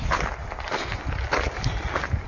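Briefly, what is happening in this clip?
Footsteps of a hiker on a rocky, stony trail, crunching at a steady walking pace over a low rumble.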